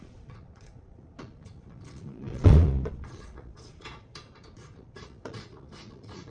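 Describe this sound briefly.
Scattered clicks and knocks of a hand tool and metal parts as an Allen driver turns the tire carrier's hinge bolts, with a few louder thumps spread through.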